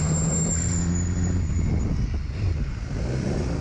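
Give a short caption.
BMW motorcycle engine running under way, its pitch rising and falling with the throttle, with a few rev swells later on, over wind and road noise.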